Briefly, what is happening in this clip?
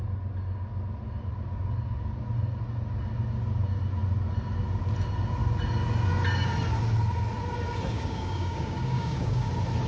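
BNSF diesel freight train approaching on the near track and passing: a low locomotive rumble that grows steadily louder as it nears.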